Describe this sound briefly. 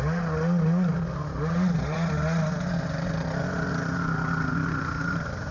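Stand-up jet ski's two-stroke engine running and revving up and down over choppy water, with splashing.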